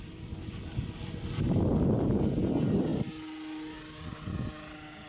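Radio-controlled model airplane taking off, its motor and propeller running at full throttle with a steady high-pitched whine. A loud rushing noise lasts about a second and a half midway through.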